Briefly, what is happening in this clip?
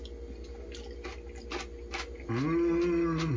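A man eating: chewing, with small scattered clicks of cutlery on a plate.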